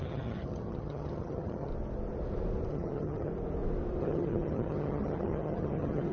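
Tour bus engine running as the coach drives up and around a bend toward the listener, a low rumble that grows gradually louder as it approaches.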